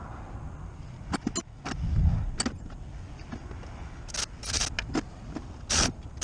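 Cordless electric ratchet running in short bursts while driving bolts on top of a Caterpillar 3116 diesel during reassembly after a valve adjustment, with a few sharp metal clicks and a low knock from tools being handled.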